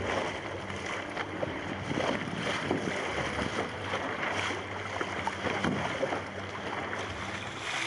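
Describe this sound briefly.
Water splashing and rushing along the hull of a small sailing dinghy driving through choppy waves, in irregular slaps, with wind gusting on the microphone.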